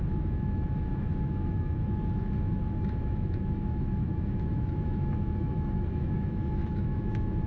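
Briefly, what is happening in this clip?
Cabin noise of a Boeing 787-10 touching down and rolling out.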